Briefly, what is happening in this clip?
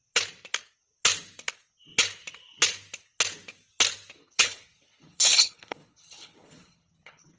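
Hammer blows driving nails into a metal shoe on a water buffalo's hoof.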